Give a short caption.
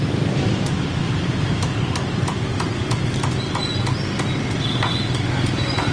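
Cleaver chopping crisp-skinned roast pork on a wooden chopping block: a run of sharp, irregular chops over steady motorbike and street traffic noise.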